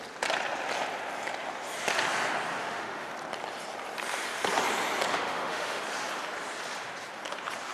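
Ice hockey skates scraping and carving across the ice, a steady hiss that swells and eases as players move, with sharp knocks of sticks on the puck about half a second in and again near the five-second mark.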